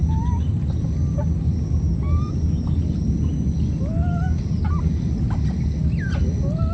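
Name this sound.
animal calls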